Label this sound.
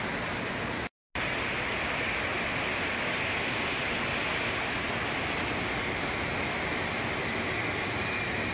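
factory machinery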